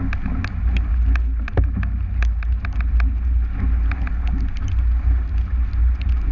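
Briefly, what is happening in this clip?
Strong wind buffeting the microphone with a constant low rumble, over water rushing and splashing against the hull of a 29er skiff sailing fast in heavy air, with frequent sharp splashes and knocks.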